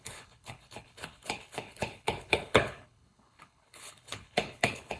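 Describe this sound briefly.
Knife cutting through a baked cheeseburger pie in a disposable aluminium foil pan: quick, irregular taps and scrapes of the blade on the foil.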